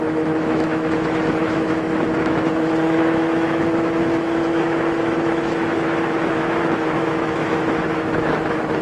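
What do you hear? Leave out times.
Motorcycle engine heard from on board, cruising at a steady speed with an even droning note that barely changes pitch, over a constant rush of wind noise.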